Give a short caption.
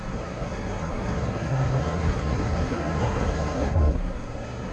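Steady rumble and hum inside a Boeing 737-800 flight deck while it taxis at idle thrust, with a few short thumps as it rolls.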